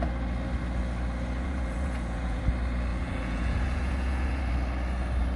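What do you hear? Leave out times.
Caterpillar 312 hydraulic excavator's diesel engine running steadily under working load as it swings and dumps soil into a dump truck, mixed with the trucks' idling diesels. A few faint knocks sound over the steady drone.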